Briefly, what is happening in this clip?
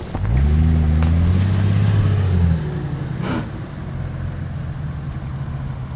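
Nissan Patrol 4x4 engine idling and revving hard in repeated bursts as it struggles to climb a steep dirt slope.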